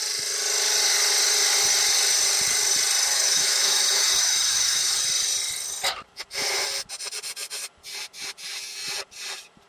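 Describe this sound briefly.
A turning tool cutting the spinning wooden box lid on a wood lathe, taking its rim down to fit the pot.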